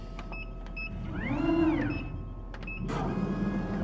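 Laser cutter's stepper motors driving the gantry after a reset, homing toward the limit switches. A whine climbs and then falls in pitch as the head speeds up and slows down, a second move starts its climb near the end, and a few sharp clicks come before it.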